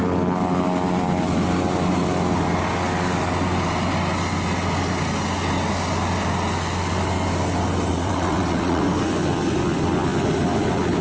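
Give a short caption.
Pilatus PC-12 single-engine turboprop taxiing on the runway: steady propeller drone under a high turbine whine.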